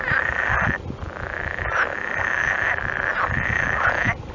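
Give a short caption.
A dense chorus of many frogs calling at once, fast pulsed calls overlapping without a break. Low rumbles rise through it a few times and are the loudest moments.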